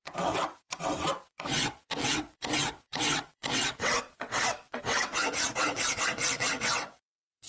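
Steel hand file rasping over the poll of a forged steel axe head held in a vise, in repeated push strokes about two a second that come faster after the halfway point. Near the end, after a brief pause, there is a short burst of a different scraping noise that falls in pitch.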